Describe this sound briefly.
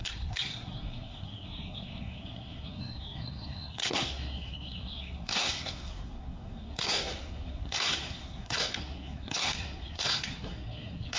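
Sig P365 CO2 blowback BB air pistol (4.5 mm/.177) firing about twenty shots, each a sharp pop with the slide cycling back. The shots come at irregular intervals, some in quick pairs.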